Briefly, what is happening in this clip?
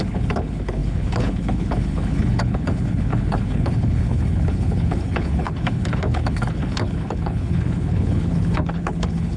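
Outboard motor running steadily at low speed.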